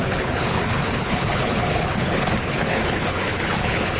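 Combine harvester running steadily while cutting paddy, heard from on the machine: a loud, even mechanical din from the engine, reel, cutter bar and threshing works, with a faint steady whine.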